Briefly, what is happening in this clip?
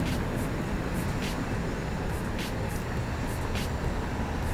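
Wind rumbling steadily on the microphone, with a few faint ticks scattered through it.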